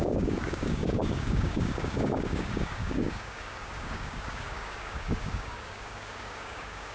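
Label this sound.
wind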